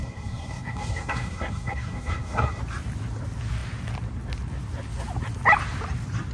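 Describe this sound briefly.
Two puppies play-fighting.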